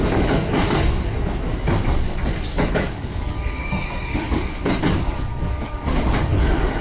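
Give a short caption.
Local electric train heard from inside the car: steady rumble with irregular clicks of the wheels over rail joints.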